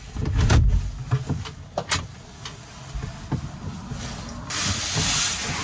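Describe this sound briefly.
A person moving about and handling bags inside a small wooden camper cabin.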